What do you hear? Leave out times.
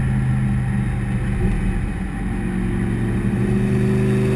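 Lamborghini Gallardo LP 570-4 Superleggera's 5.2-litre V10 exhaust, recorded right at the tailpipe while driving.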